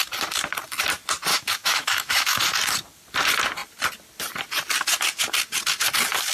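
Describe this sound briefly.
Scissors snipping through a sheet of paper to cut out a circle: many short, sharp snips in quick succession, with a couple of brief pauses.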